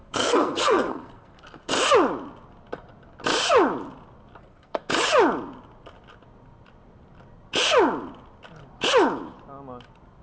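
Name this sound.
impact wrench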